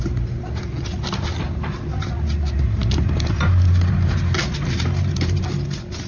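Light plastic clicks, taps and handling noise from a phone mount being fitted and tightened onto a helmet mount, with a low rubbing rumble that peaks about three and a half seconds in.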